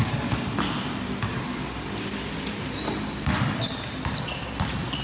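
Basketball game on a court: the ball bouncing and sneakers giving short high squeaks, with the loudest thud about three and a half seconds in.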